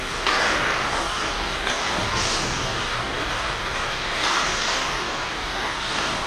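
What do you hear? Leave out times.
Ice hockey play: skate blades scraping on the ice under a steady rink noise.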